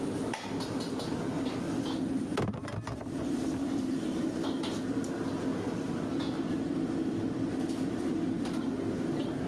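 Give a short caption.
Commercial wok station running with a loud, steady rushing noise from the burner and range, while a metal ladle knocks and scrapes against the wok every so often.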